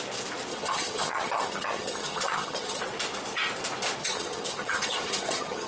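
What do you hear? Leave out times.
Two female cats in heat tussling on a carpet, one mounting the other.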